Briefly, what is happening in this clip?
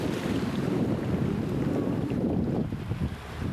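Small waves washing over shallow water along a sandy beach.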